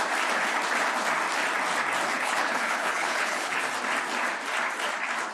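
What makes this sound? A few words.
applause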